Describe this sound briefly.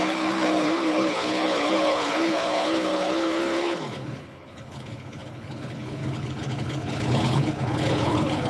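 Chevrolet pickup pulling truck's engine at full throttle, dragging a weight sled, held at high revs with the pitch wavering slightly.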